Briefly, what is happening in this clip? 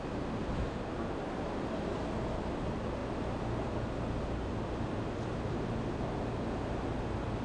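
Steady low hum and rumble of Hanshin Railway trains standing at a station platform.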